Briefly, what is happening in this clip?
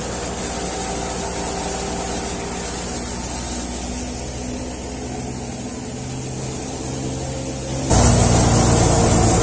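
Tractor-driven Hudabiah wheat thresher running steadily: a hum from the drum, pulleys and belts under a loud hiss.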